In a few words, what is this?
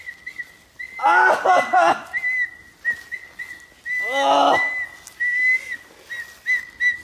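whistling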